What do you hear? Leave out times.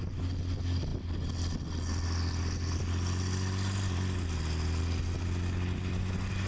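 John Deere track tractor's diesel engine running steadily under load, a constant low hum, as it pulls an AerWay tillage tool through stubble.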